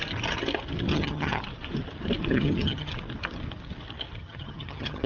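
Bicycle rolling over a gravel and dirt track: tyres crunching on loose stones, with irregular quick ticks and rattles from the bike over a low rumble.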